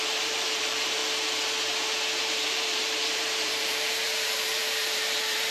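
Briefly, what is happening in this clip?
A Henry vacuum cleaner running steadily, its suction holding a thin plywood sheet down on a scarf-cutting machine, together with the machine's sanding disc running as it cuts the scarf. A constant rushing whine with one strong, steady tone.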